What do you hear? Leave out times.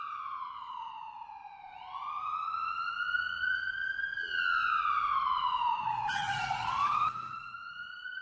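Ambulance siren wailing.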